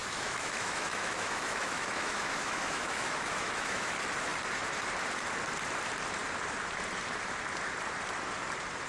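Audience applauding steadily, a dense clatter of many hands that swells in at the start and eases off slightly toward the end.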